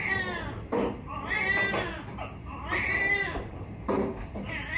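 Newborn baby crying: a string of short cries that rise and fall in pitch, about one every second and a half. Two sharp knocks cut in, about a second in and again near the end, louder than the cries.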